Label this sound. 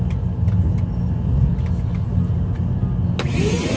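vacuum cleaner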